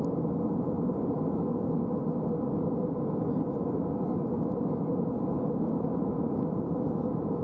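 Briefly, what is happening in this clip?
Steady in-flight cabin drone of an Airbus A320-232 with IAE V2500 engines, heard from a window seat: engine and airflow noise with a faint steady hum in it.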